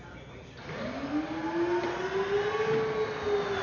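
Beechcraft Duke's landing gear extending during a gear-cycle check: a motor whine starts about a second in, rising in pitch and then easing slightly, and cuts off near the end as the gear comes fully down.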